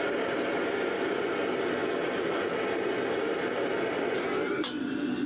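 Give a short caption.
Commercial gas wok burner running at full flame with a steady roar under a wok of stir-frying vegetables and noodles, food sizzling and the ladle scraping in the pan.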